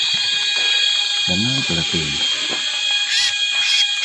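Steady high-pitched buzzing of rainforest insects, several unchanging tones at once, with a short low murmur of a man's voice in the middle.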